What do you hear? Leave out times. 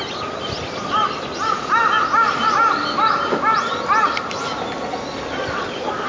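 Birds calling around a pond.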